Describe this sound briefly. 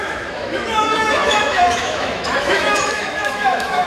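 Voices of players and spectators chattering in a school gymnasium during a stoppage in play, with a basketball bouncing on the hardwood floor.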